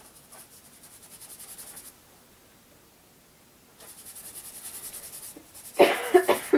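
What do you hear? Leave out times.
Paintbrush scrubbing paint onto the portrait in several long, scratchy strokes.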